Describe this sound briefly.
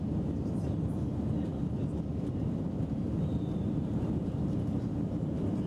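Steady, low-pitched cabin noise of an Airbus A319 climbing out after takeoff: the jet engines at climb power and air rushing past the fuselage, heard from a window seat over the wing.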